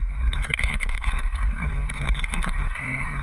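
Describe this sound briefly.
Mountain bike riding fast down a rough gravel and rock path: a steady rumble of wind on the microphone over tyres crunching on stones and the bike rattling, with frequent small knocks from the trail.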